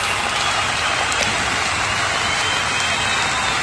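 Steady, even background hiss with no distinct sound events.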